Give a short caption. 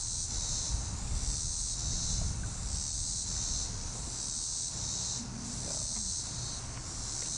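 A loud chorus of insects.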